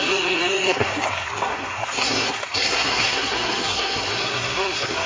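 Steady electrical hum from an electric fishing device's power unit. It cuts out about a second in, comes back a second later and stops again near the end.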